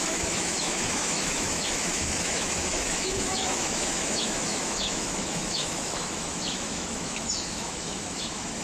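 Small birds chirping repeatedly, with short high downward-sweeping notes about every half second, over a steady rushing outdoor noise that eases a little in the second half.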